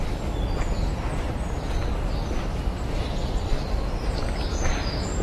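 Small birds chirping in short, high calls that come thicker in the second half, over a steady low background rumble, with a few soft footsteps.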